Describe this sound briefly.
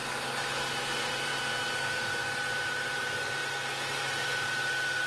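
CNC router carving a wooden relief panel: the spindle runs with a steady machine whine and noise.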